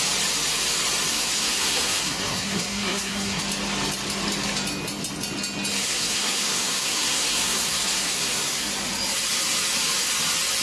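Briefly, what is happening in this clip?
Automatic nail-and-nylon-anchor assembly machine running: its vibratory bowl feeders rattle the nails and plastic sleeves along their tracks with a steady low hum, under a dense, continuous metallic clatter and hiss.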